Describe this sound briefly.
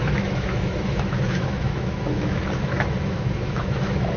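A wooden paddle stirring a large pan of raw, wet chicken pieces: scattered squelches and scrapes against the stainless steel, over a steady low rumble.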